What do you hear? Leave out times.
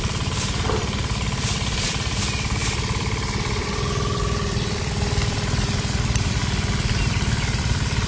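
Small electric motor of a miniature homemade threshing machine running steadily, with a rapid rattle and a steady whine.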